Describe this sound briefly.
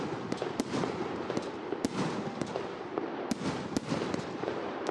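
Primed Pyrotechnics 'Bankroll' firework going off. A few scattered pops come first.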